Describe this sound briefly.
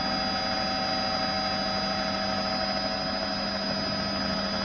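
A steady, unchanging hum: several constant tones over an even hiss, with no change in level.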